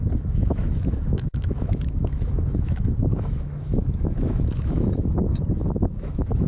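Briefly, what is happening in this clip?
Wind blowing hard across the microphone, a continuous low buffeting with many short gusts. Under it is choppy sea water around a small inflatable boat.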